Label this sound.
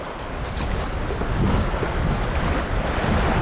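river water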